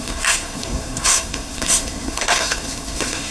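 A handful of short, faint crinkles and rustles of patterned paper being handled and laid onto a scrapbook page, the loudest a little past halfway.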